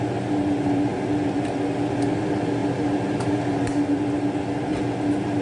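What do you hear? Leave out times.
Steady mechanical hum of a running fan or appliance motor, with one strong steady tone through it, and a few faint light clicks.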